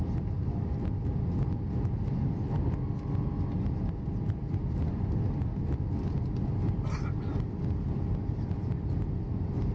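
Steady low cabin rumble of an Airbus A319 on approach with flaps extended: engine and airflow noise heard inside the cabin over the wing, with a faint steady hum on top.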